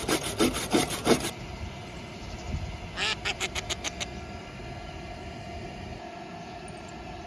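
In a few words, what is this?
welding arc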